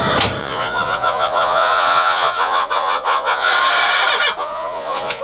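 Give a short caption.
A flock of backyard hens clucking and squawking all at once, many overlapping calls, as they clamour at feeding time.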